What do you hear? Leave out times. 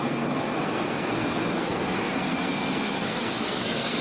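A train moving through the station.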